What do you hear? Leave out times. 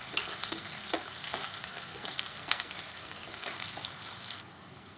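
Sliced onions frying in hot oil in a pan, sizzling steadily while a steel spoon stirs them, with light clicks and scrapes of the spoon against the pan.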